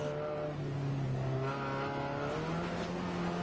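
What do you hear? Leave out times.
Rally car engine under hard acceleration, heard from inside the cabin.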